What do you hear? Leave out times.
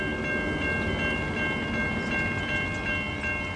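Level crossing warning bells ringing continuously, with an even, rapid repeating pulse of high tones, as a train approaches. A low rumble runs underneath.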